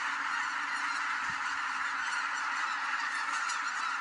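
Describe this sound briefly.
A huge flock of greater white-fronted geese calling all at once as they lift off the roost lake and fly over at dawn, hundreds of honking calls merging into one dense, continuous clamour.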